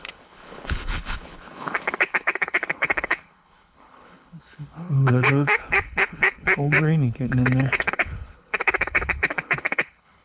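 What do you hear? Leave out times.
Mallard duck calls blown by hand.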